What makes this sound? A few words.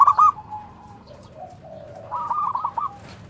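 zebra dove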